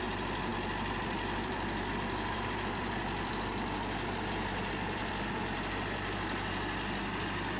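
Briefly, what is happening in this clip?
TAFE 5900 DI tractor's diesel engine running steadily under load as it drives a rotary tiller through wet mud.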